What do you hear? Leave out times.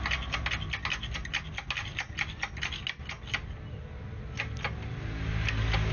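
Hydraulic bottle-jack press being worked to seat bearings on an AMR 500 supercharger's shaft.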